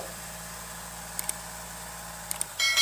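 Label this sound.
tractor engine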